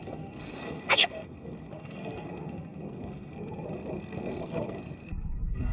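Spinning reel working during a fight with a hooked fish: steady mechanical reel and drag clicking, with one short, sharp, loud burst about a second in. Near the end a low wind rumble on the microphone comes in.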